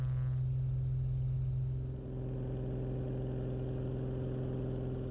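Mooney M20K Encore's turbocharged six-cylinder engine and propeller at full takeoff power during the takeoff roll, a steady, loud drone heard inside the cabin.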